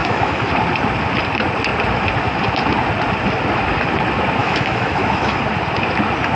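Steady rushing outdoor noise, with a few faint short clicks scattered through it.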